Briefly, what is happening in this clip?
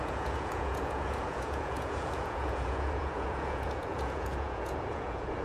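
Steady low rumble and hiss of a moving train, heard from inside the carriage.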